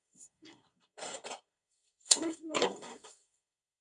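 Brief muttering from a person's voice about two seconds in, with a few faint small handling sounds before it.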